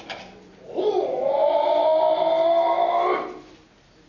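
A kagura performer's voice chanting one long drawn-out note, scooping up at the start and held nearly level for over two seconds before breaking off.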